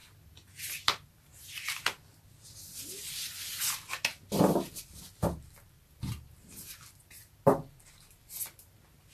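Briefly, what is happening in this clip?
Tarot cards being handled.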